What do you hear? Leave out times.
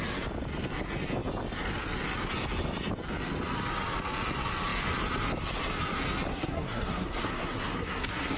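Surron Ultra Bee electric dirt bike ridden hard over dirt: a thin electric motor whine that rises and falls with the throttle, under constant wind and road rush on the camera's microphone.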